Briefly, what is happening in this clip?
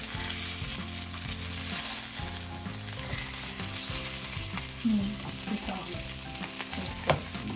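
Floured cod fillets frying in butter in a frying pan: a steady sizzle.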